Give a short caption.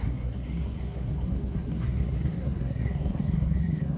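A motorbike engine running with a steady low rumble.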